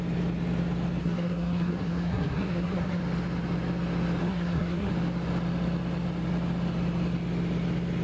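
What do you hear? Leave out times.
Floatplane engine and propeller droning steadily in flight, heard from inside the cockpit.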